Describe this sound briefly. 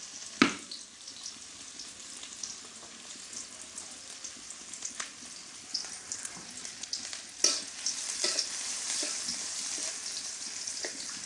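Chopped onions sizzling as they fry in hot oil in an aluminium pot, a spatula scraping and tapping against the pot as they are stirred.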